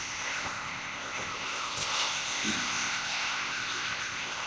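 OO gauge model train running on the layout: a steady rushing noise of motor and wheels on track that grows louder toward the middle and then cuts off suddenly near the end.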